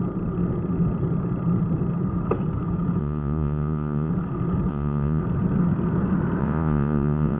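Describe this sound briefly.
Steady wind and road rumble on the microphone of an action camera riding on a moving bicycle.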